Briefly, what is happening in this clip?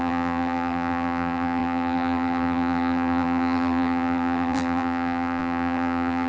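Passenger ferry's engines and machinery droning as a steady, unbroken hum with one constant low tone.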